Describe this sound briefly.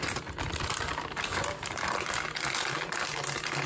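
Plastic Sargento shredded-cheese bag crinkling and crackling as it is handled and opened by hand.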